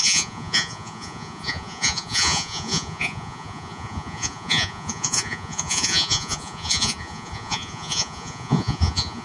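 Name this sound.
rustling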